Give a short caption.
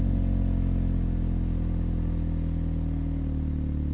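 Mazda 6 with a MagnaFlow cat-back exhaust cold-starting.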